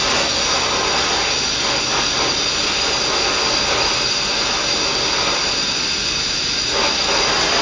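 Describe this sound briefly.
Gas brazing torch flame hissing steadily against a copper refrigeration pipe joint, with dry nitrogen purging through the tube to keep scale from forming inside.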